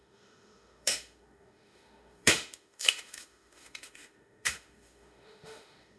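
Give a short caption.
About five sharp knocks and taps against a stainless steel bowl as food is spooned and set into it.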